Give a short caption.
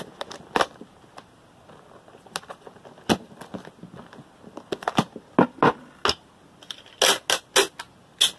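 Scattered sharp clicks and crinkles of clear tape and plastic sheeting being handled on a box, in clusters with quiet gaps.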